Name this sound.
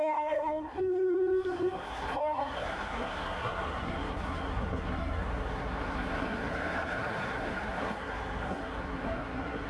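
train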